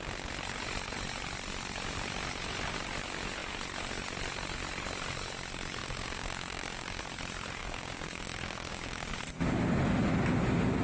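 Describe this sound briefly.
Cordless impact wrench hammering steadily as it drives the centre bolt of a three-jaw puller to draw a pulley off a gearbox shaft.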